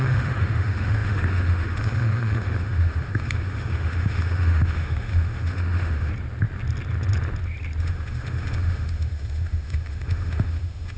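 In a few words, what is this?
skiing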